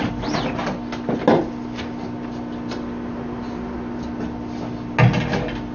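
Manual screen printing press being worked: a squeegee scrape at the start, then two sharp knocks of the screen frame, about one and a half seconds in and again near the end, as it is raised off the shirt and lowered back down. A steady low hum runs underneath.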